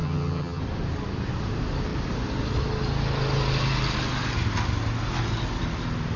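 Street traffic noise: a motor vehicle engine running nearby with a steady low hum, over the general noise of the street.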